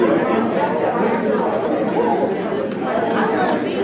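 Many people talking at once in a large room, a crowd of congregants chatting and greeting one another, with no single voice standing out.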